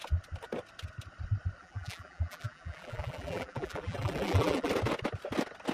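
PVC pipes and plastic fittings knocking and clattering irregularly as they are handled and pushed together, with a louder rough rubbing noise over the last few seconds.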